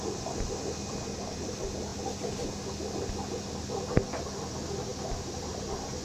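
Steady background noise with a faint hum, and one sharp click about three and a half seconds in.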